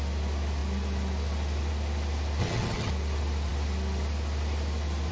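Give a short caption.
Large log band sawmill running with a loud, steady low hum from its drive and spinning blade.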